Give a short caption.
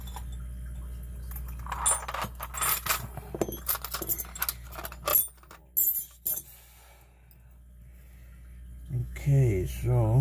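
Small metallic clicks and rattles of a lock cylinder's parts being handled and taken apart.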